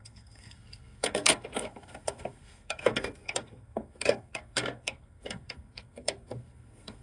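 Steel wrenches clinking and clicking against a rusted hydraulic hose fitting as they are set onto it to break it loose. A run of sharp metallic ticks starts about a second in, over a low steady hum.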